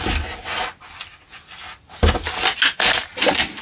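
Handling noise: rustling and light clicks as small wired LEDs and their plastic connectors are sorted by hand, with a busier run of clicks a little past halfway.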